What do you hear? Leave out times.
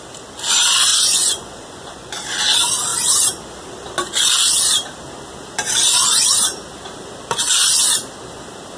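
Steel santoku blade drawn across a wet Shapton Pro 1000-grit whetstone in light, edge-leading refining strokes.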